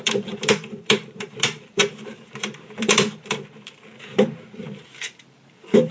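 Irregular clicks, knocks and rattles of a circuit board being rocked and pried out of a Sanyo home DVD player's metal chassis, the board and its holding clips knocking against the case.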